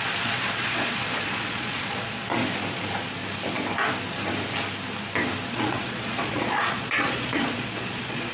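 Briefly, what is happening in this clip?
Onion-tomato masala with ground spices sizzling in oil in a kadhai, a steady hiss.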